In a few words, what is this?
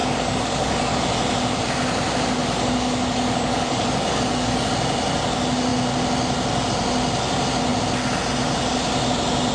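welding robot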